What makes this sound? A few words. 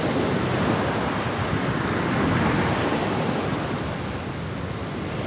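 ocean waves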